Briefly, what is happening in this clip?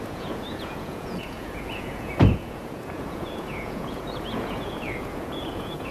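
Birds chirping over a steady outdoor background.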